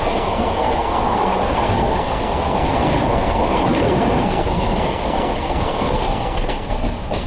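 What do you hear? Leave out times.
Deccan Express passenger train running at speed, heard from an open coach door.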